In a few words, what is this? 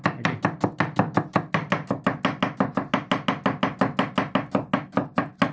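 knife chopping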